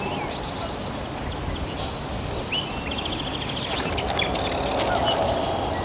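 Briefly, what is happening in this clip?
Geese honking across a marsh, with many small birds chirping and trilling throughout.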